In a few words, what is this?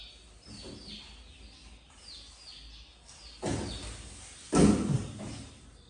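bird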